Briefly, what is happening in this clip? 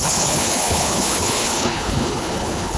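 Carpet-cleaning extraction wand drawn over carpet: a steady rush of vacuum suction with hiss.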